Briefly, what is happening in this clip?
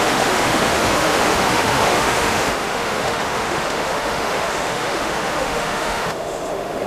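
Rushing river water, a steady noisy rush that changes abruptly in loudness several times.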